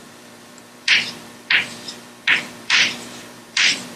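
Chalk writing on a blackboard: five short, sharp strokes, the first about a second in.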